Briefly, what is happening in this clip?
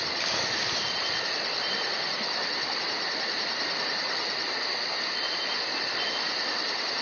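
Insects chirring.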